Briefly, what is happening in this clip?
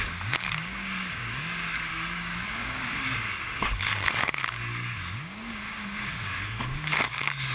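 Jet ski engine running at speed.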